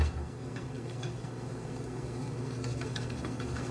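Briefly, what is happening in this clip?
Cookware and utensils clattering while cooking.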